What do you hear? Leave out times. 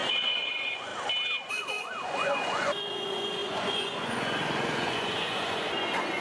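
Busy street traffic with voices.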